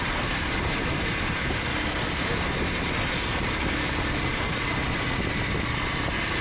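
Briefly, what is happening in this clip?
Motorcycle running steadily under way, a continuous rush of engine and wind noise with no clear breaks.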